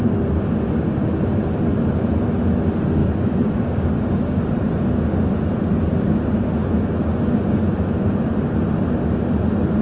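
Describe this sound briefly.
Steady cabin noise of a KC-135 Stratotanker in flight: the drone of its jet engines and rushing air, heard from inside the aircraft.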